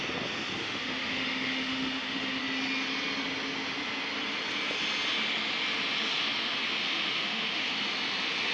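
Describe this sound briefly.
Embraer E190-E2's Pratt & Whitney PW1900G geared turbofans running at low taxi power as the jet taxies by. The sound is a steady rush with several whining tones that slowly rise and shift.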